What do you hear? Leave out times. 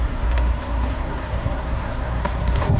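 A few faint, scattered clicks at the computer keyboard and mouse, over a low steady hum.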